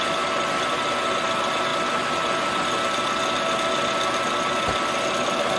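Colchester Master engine lathe running steadily, turning a Farmertec 288 chainsaw cylinder on a slow, light cleanup cut. It makes an even machine noise with two held tones through it.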